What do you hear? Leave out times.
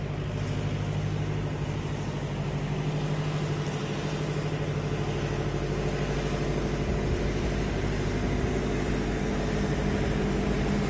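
Engine of a mobile boat hoist (travel lift) running steadily as the hoist drives along carrying a yacht. It grows slowly louder as it approaches.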